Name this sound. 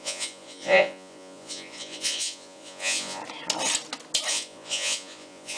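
vegetable peeler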